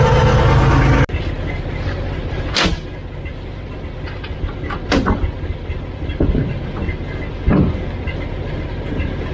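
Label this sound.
trailer side board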